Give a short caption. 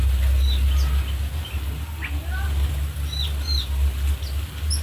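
Birds in an aviary giving scattered short chirps and whistled calls, some sliding in pitch, with wings flapping as a bird flies across; a steady low rumble lies underneath.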